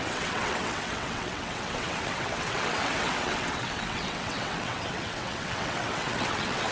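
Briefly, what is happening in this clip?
Small waves breaking and washing up on a sandy beach.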